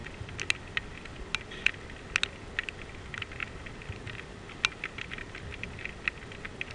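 Raindrops tapping on a GoPro camera housing: light, irregular ticks, a few a second, over a faint low rumble.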